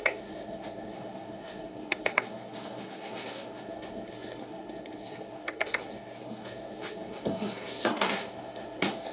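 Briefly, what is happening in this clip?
Nestling sparrow begging with thin, high, repeated cheeps over a steady hum. A few short clusters of sharp clicks are the loudest sounds.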